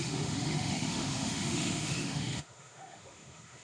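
Loud, steady motor-vehicle engine and traffic noise that cuts off abruptly about two and a half seconds in, leaving a much quieter outdoor background.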